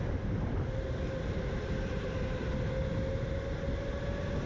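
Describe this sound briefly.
Electric go-kart motor whining with speed over a heavy low rumble.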